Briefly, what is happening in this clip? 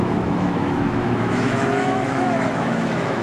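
Several stock car engines running at speed around a short asphalt oval. Their pitch shifts up and down as the cars pass.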